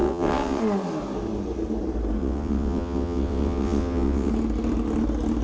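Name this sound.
motorcycle engine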